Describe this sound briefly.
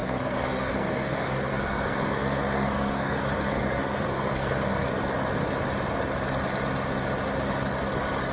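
Helicopter running on the ground with its main rotor turning.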